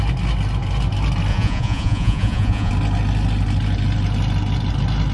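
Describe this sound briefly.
Dodge Charger R/T's 5.7-litre HEMI V8, fitted with an aftermarket camshaft, idling steadily just after an oil change while the fresh oil circulates.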